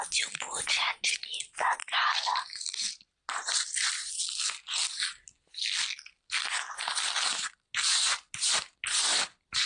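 Crinkling and crunching of a small printed wrapper handled in the fingers, in irregular bursts of a fraction of a second with short pauses between them.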